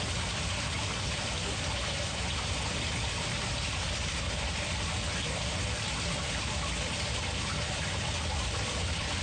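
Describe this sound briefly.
A steady, faint patter and trickle of water over a low background rumble.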